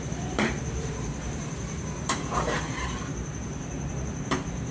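Steel spoon stirring bitter gourd and onions in a steel frying pan, knocking sharply against the pan three times about two seconds apart, the first knock loudest, with a short scrape after the second.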